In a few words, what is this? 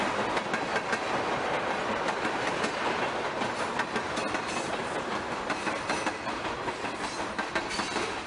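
freight train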